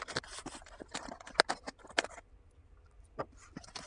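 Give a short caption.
Cardboard shipping box being opened by hand: packing tape torn along the seam and the flaps pulled open, with irregular cardboard crackles, scrapes and knocks.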